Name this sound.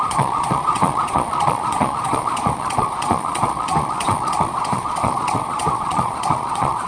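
jump rope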